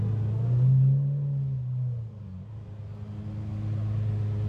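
Lamborghini Aventador's V12 engine idling with a steady low note. About a second in, a short blip of the throttle briefly raises the pitch, then the engine settles back to idle.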